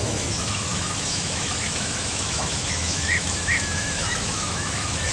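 Steady outdoor ambience: an even rain-like hiss with a few short bird chirps near the middle.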